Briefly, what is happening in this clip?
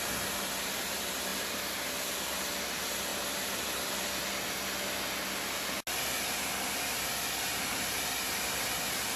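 Innovex IPW002 1600 W electric pressure washer running: a steady motor-and-pump hum and whine under the hiss of the high-pressure water jet.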